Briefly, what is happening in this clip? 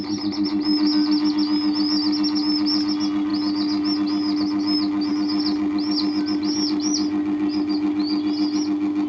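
Baby chicks peeping continuously, a rapid string of short, high chirps, over a steady low mechanical hum.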